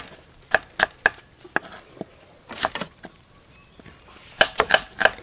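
Kitchen knife chopping red onions on a round wooden chopping block: single sharp knocks of the blade on the wood at uneven intervals, a pause of about a second and a half, then a quick run of strikes near the end.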